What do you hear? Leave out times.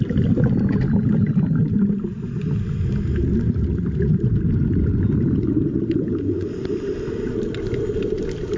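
Small waves slapping and sloshing against a camera housing at the sea surface, in uneven splashes.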